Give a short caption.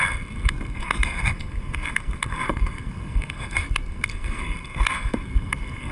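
Kayak paddling on calm water: the paddle blades dip and splash, with frequent irregular sharp knocks and clicks.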